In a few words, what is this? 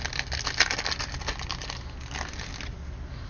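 card pack wrapper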